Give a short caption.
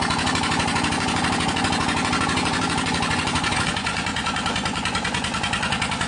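A small engine running steadily at a constant speed, the motor of a suction pump used for small-scale sand and gold dredging. The sound is broken by a few abrupt drop-outs.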